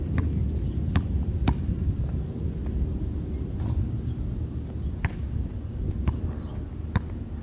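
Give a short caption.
A basketball bouncing on a concrete court as it is dribbled.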